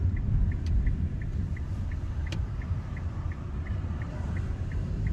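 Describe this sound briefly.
Car driving on town streets.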